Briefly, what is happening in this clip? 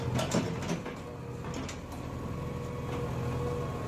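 JCB 3DX Xpert backhoe loader's diesel engine running steadily while the backhoe digs.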